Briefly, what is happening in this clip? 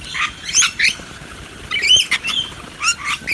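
A flock of rainbow lorikeets giving many short, shrill calls and screeches at irregular intervals while they feed.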